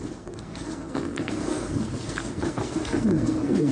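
Pigeons cooing, low wavering coos that grow stronger near the end, with scattered footsteps and small knocks.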